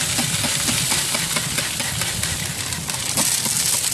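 Hand spray bottle misting apple juice over ribs in a smoker: quick repeated trigger squeezes, about four a second, over a steady hiss of spray.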